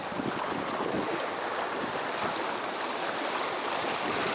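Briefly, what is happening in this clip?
Small waves of shallow beach surf washing in, with a dog splashing through the water.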